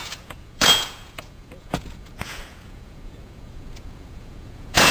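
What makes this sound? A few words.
gunshots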